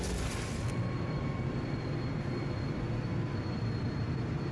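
Brief wet-street traffic noise, then, about a second in, the low rumble of a Seoul subway train at the platform with a faint, steady high whine.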